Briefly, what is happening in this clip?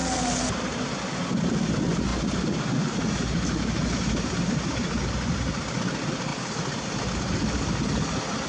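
Diesel engine of a Caterpillar 320D2 GC excavator running steadily as the machine digs.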